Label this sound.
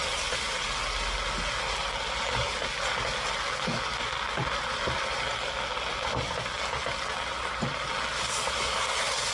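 stirring pot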